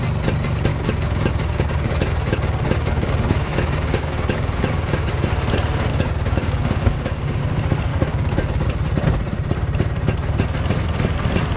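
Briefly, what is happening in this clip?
Vintage snowmobile's two-stroke engine running close by.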